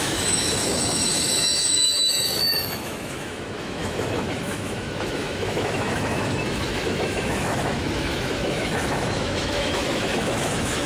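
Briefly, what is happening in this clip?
Freight train's autorack and double-stack container cars rolling past: a steady rumble of steel wheels on rail with clicking over the rail joints.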